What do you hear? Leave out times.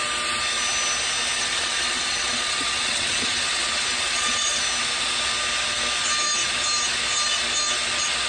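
High-speed rotary carving handpiece with a small diamond bit grinding wood on a carved bird head: a steady motor whine under the hiss of the bit abrading the wood.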